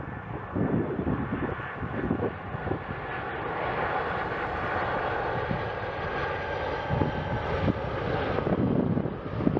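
Boeing 747 freighter's four jet engines on landing approach, growing louder as it nears and passes low overhead. A steady rushing roar carries a thin whine, and the sound is loudest about two-thirds of the way through.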